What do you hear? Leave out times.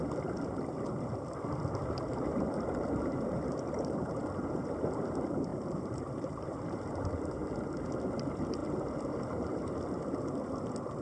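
Muffled underwater rumble of air bubbling out of surface-supplied diving helmets, over a steady low engine-like hum.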